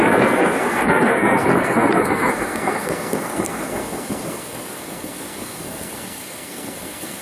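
A loud thunderclap breaks suddenly, then rumbles and crackles as it fades away over about five seconds, with steady rain hissing underneath.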